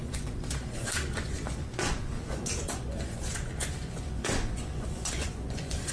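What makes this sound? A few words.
card holder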